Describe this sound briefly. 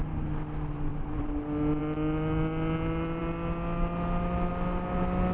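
Triumph Trident 660 inline-three motorcycle engine accelerating hard through the gears. The engine note rises in three pulls with short breaks at the upshifts, over steady wind rush.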